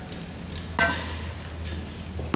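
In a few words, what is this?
tennis ball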